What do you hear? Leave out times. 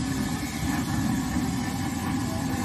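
Potato pakoras deep-frying in a large wok of hot oil, the oil bubbling and sizzling steadily over a constant low rumble.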